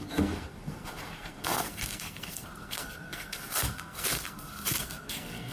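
Plastic cling film being pulled off a foam meat tray, crinkling and rustling in a string of sharp crackles.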